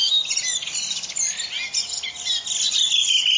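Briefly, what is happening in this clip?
Caged thrush singing: repeated phrases that slide downward in pitch, mixed with fast, high twittering.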